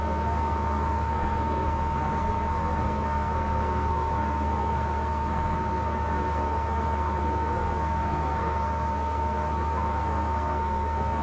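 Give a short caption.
Steady background noise: an even hiss with a constant high-pitched whine and a low hum underneath, unchanging throughout.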